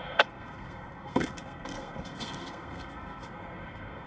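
Loaded oil train's tank cars rolling past at a distance, a steady low rumble with scattered faint ticks and a faint steady tone. A sharp click comes just after the start and another about a second later.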